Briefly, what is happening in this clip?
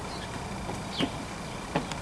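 Small birds chirping in short, quick falling notes scattered throughout.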